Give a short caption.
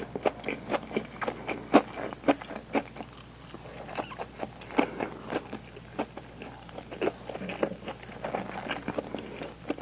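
Close-miked biting and chewing of deep-fried hanpen fish cake with a crisp fried coating, a run of crunches and wet chews.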